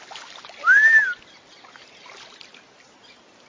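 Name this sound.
water splashing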